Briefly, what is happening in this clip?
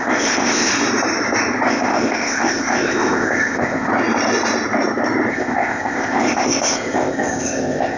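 Hazara Express passenger coaches rolling past close by.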